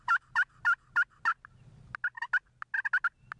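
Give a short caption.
Turkey yelping.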